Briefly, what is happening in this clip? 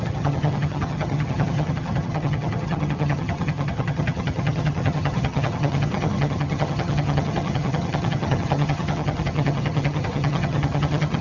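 Boat engine running steadily, with a fast, even low beat.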